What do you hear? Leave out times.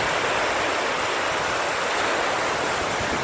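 Steady wash of ocean surf close by, with wind on the microphone.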